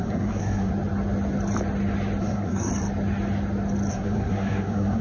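Orange tabby cat purring quietly while it is stroked, over a steady low hum.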